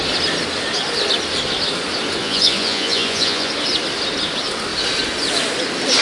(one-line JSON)
{"title": "Gottfried-Keller-Strasse, Zürich, Switzerland - Park Stadelhofen", "date": "2020-03-23 12:39:00", "description": "Recorded in ambisonic B Format on a Twirling 720 Lite mic and Samsung S9 android smartphone, downmixed into binaural", "latitude": "47.37", "longitude": "8.55", "altitude": "413", "timezone": "Europe/Zurich"}